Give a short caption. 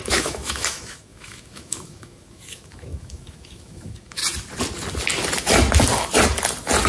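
Glossy slime mixed with clay being squeezed, stretched and folded by hand.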